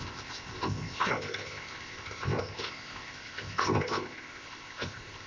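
Automated side-loader garbage truck's diesel engine idling steadily, with repeated knocks and clatters from the lifting arm and the upended cart held over the hopper as it is emptied.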